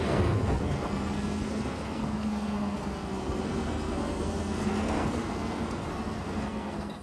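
Caterpillar 992G wheel loader's diesel engine running with a steady drone as it works, tipping its bucket into a truck trailer; it fades slightly near the end.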